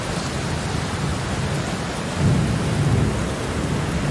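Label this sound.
thunderstorm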